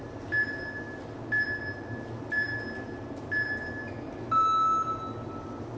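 Smartphone interval-timer app beeping a countdown: five short, high beeps once a second, then one longer, lower beep about four and a half seconds in, which marks the start of the 20-second Tabata work interval.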